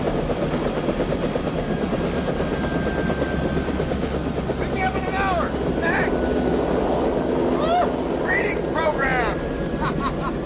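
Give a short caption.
Light turbine helicopter coming in to land.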